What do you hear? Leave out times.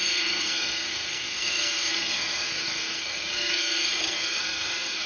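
Steel saw teeth of a wood hand saw being ground on the wheel of an ADEMS GMT II sharpening machine.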